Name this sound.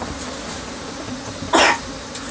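cough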